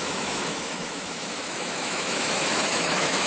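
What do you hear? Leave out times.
Waterfall pouring over rocky ledges into a pool.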